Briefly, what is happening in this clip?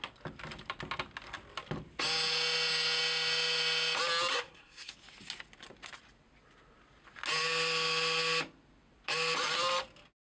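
MEI VN series bill validator's motor running in three separate runs.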